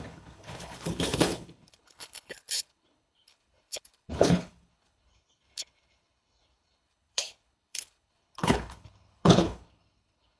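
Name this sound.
tool handling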